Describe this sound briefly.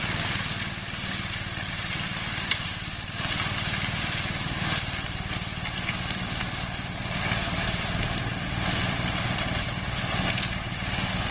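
Riding lawn mower used as a brush cutter, its engine running steadily under load while the blades chop and shred tall brush, with irregular crunching as the stems are cut.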